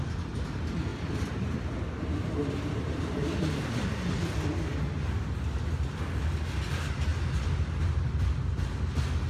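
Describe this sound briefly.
Double-stack intermodal well cars rolling past close by: a steady low rumble of steel wheels on rail, with scattered clicks and clunks from the wheels and cars.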